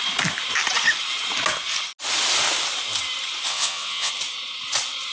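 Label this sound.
chopping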